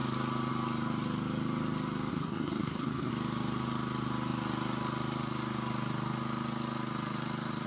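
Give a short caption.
Vari two-wheel walking tractor's engine running steadily as it pulls a tine cultivator through the soil of a garden bed.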